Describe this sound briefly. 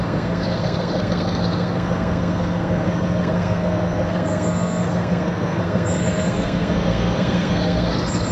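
A road vehicle's engine idling.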